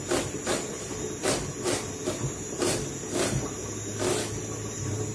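Chef's knife chopping a white onion into a small dice on a plastic cutting board: a run of quick knife strikes against the board, about two a second and unevenly spaced.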